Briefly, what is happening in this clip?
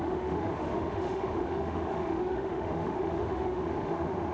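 Steady roar of a glassblowing workshop's gas-fired furnace and reheating burners, a constant deep rushing noise with no breaks.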